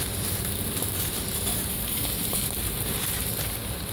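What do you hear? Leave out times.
Cheese-topped burger patties sizzling on a grill grate, with a spatula scraping under them and lifting them off; a few faint clicks.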